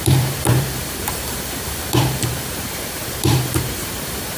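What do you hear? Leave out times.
Tactile push button on a breadboard clicking as a finger presses and releases it.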